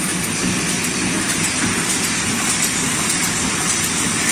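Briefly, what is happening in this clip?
Automatic horizontal flow-wrapping machine running, wrapping single plastic cups in film: a steady mechanical clatter with fast, even ticking and a low hum.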